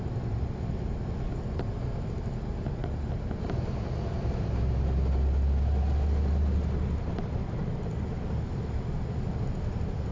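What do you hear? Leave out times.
Caterpillar C13 ACERT diesel engine of a NABI 40-foot transit bus running under way, heard from the rear seats inside the bus.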